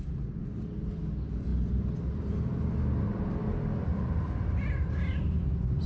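Tabby street cat meowing briefly about four and a half seconds in, followed by a short higher-pitched call near the end, over a steady low background rumble.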